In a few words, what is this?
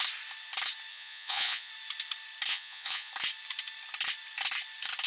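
chisel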